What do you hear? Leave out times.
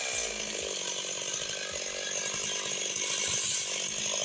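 Two-stroke chainsaw running at high revs, its pitch wavering.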